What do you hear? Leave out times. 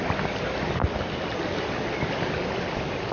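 Stream water flowing steadily.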